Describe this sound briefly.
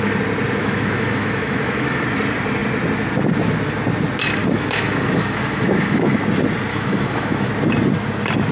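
Volvo wheel loader's diesel engine running steadily as the machine creeps forward pushing a screed beam through the sand bed.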